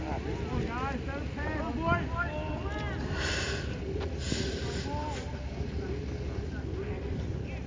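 Distant, indistinct shouting voices of players and spectators, with wind rumbling low on the microphone and two short hissing noises around the middle.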